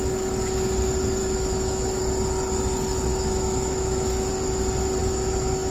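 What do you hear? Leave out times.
Steady chorus of insects chirring, several unbroken pitches sounding at once.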